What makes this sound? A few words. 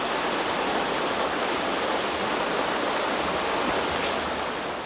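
rushing noise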